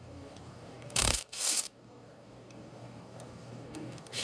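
Hand ratchet clicking in two short bursts about a second in and again near the end, as a socket on a long extension works the bolts of a driveshaft flange. A faint steady low hum runs underneath.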